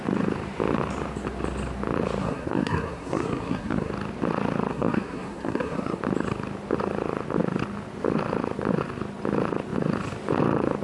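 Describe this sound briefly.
Domestic cat purring steadily right at the microphone.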